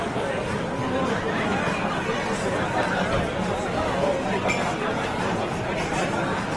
Itzehoe, Deutschland - Christmas Market 2016 Itzehoe, Germany
Christmas Market 2016 Itzehoe, Germany, Zoom H6 recorder, xy capsule